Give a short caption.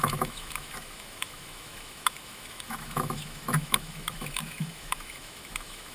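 A small bird pecking at a hanging fat ball and shifting about on a wooden feeder: irregular taps and knocks on the wood, with a few short dull thumping clusters.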